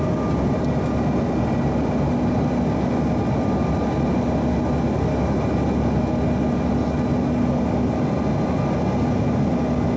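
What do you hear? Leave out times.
Cabin noise of a Bombardier CRJ-900 on approach with flaps extended: a steady rush of airflow and its rear-mounted GE CF34 turbofans running, with a few steady whining tones over it.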